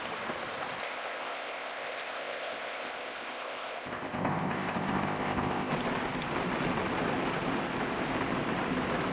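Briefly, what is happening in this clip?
Thunderstorm: rain falling steadily.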